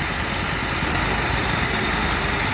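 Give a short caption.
A wheel loader's diesel engine running while it digs.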